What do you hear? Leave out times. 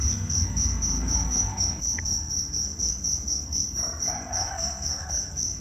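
Insects chirring steadily in a fast, high-pitched pulse.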